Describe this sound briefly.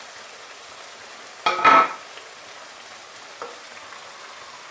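Steel pot of purslane and green-lentil stew simmering with a soft steady sizzle.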